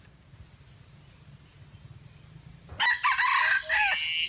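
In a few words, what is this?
rooster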